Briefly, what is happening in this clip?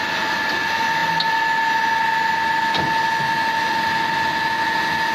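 Femco Durga 25E CNC lathe running.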